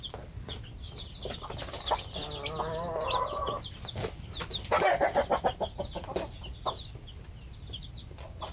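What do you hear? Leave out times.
A flock of Cheonggye (green-egg) chicks peeping continuously.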